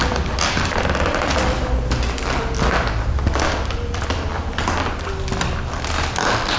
international conference - PS
(1oo years)